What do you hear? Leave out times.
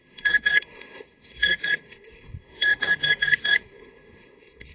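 Handheld metal-detecting pinpointer beeping in short runs of rapid beeps as it is swept through the dug soil to locate the buried target, between soft scraping and rustling of hands in loose earth.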